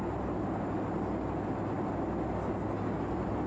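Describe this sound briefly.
Steady cabin noise inside a Boeing 737-500 airliner in flight: the rush of air along the fuselage over the low drone of its CFM56-3 turbofan engines, with a faint steady high tone above it.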